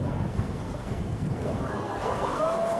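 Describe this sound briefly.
Fireworks display going off: a continuous low rumble of shell bursts.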